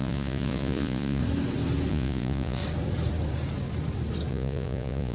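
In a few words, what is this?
engine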